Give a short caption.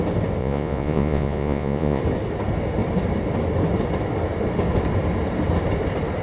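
An excursion train running along the track, heard from an open-sided passenger car.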